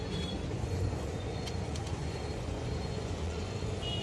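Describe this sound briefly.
Steady roadside traffic rumble.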